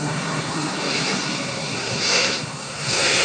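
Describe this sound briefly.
A woman's slow, audible breathing, faint and even, inhales and exhales in turn, paced to yoga shoulder rotations.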